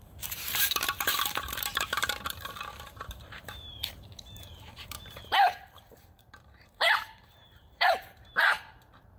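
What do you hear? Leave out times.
A 9-week-old boxer puppy barking.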